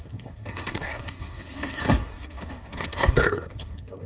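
A person burping, twice, about a second apart, the second one longer.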